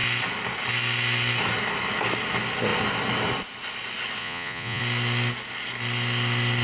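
High-gain tube amp squealing with feedback: a thin, steady, high whistle that jumps up to a higher pitch about three seconds in and breaks off briefly twice, over an on-and-off mains hum. The squeal is feedback from the power tubes back into the preamp tubes, carried through the glass envelopes and across the chassis.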